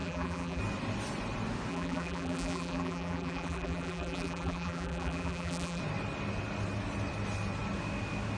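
Egg tray production line machinery running: a steady low hum with a thin high whine, broken by short hisses every second or two.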